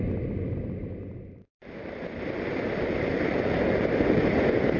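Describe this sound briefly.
Chevy Cruze diesel's 2-litre single-turbo engine droning with road noise while driving.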